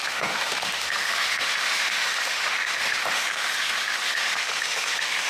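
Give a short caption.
Whole mackerel deep frying in hot oil, a steady dense crackle and sizzle, with a metal spatula moving the fish in the pan now and then.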